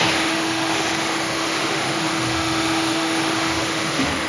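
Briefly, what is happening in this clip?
Wet/dry vacuum running with its wide floor nozzle drawn over wet tile, sucking up the wash water.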